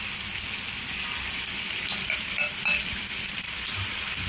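Batter-coated boneless chicken pieces deep-frying in hot oil: a steady sizzle, with a handful of sharp crackling pops a little past the middle.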